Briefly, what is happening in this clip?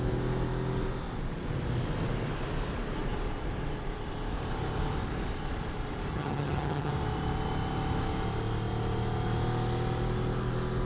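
Kawasaki Ninja 400's parallel-twin engine under way on a climbing road, its note rising and falling with the throttle and changing pitch several times, over steady wind rush on the microphone.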